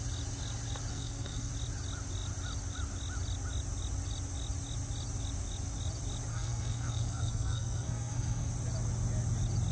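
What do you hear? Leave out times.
Crickets and other insects chirping steadily in a fast, even pulse, with a high insect hiss behind them.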